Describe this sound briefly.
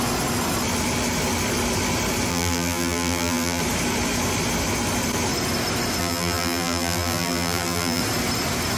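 Folder-gluer carton machine running steadily.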